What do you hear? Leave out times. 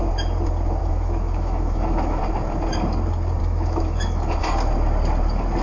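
Engine of a small work vehicle running.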